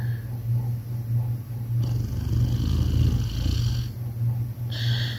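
Boxer dog snoring in its sleep: a low, steady rumble with each breath, swelling about one and a half to three and a half seconds in.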